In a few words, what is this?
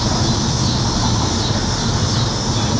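insects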